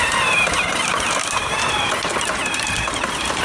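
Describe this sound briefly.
Battery-powered kids' ride-on toy ATV driving: its electric drive motor and gearbox give a steady whine that wavers in pitch, with crackling from the hard plastic wheels rolling over asphalt.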